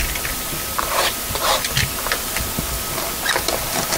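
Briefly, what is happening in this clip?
Cellophane shrink wrap on a sealed trading-card hobby box crinkling and tearing as it is peeled off by hand.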